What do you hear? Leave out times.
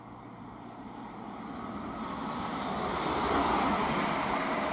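Royal Mail Class 325 electric postal multiple unit passing through on the main line.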